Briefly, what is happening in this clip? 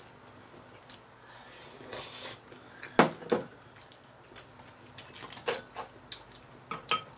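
Chopsticks and spoons clinking and tapping against ceramic bowls during a meal, in scattered sharp clicks throughout.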